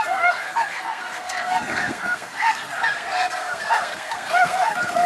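Flock of snow geese calling: a steady chorus of many overlapping short, high honks.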